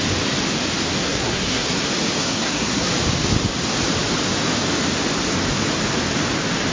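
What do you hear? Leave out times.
Pacific Ocean surf breaking and washing up a sandy beach in a steady rush.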